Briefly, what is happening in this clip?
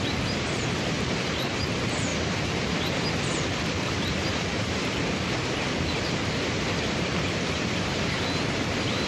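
Waterfall and river rapids rushing, a loud, steady wash of water. Small birds chirp faintly now and then over it.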